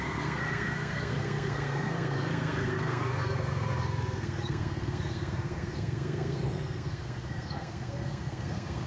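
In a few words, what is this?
vehicle engine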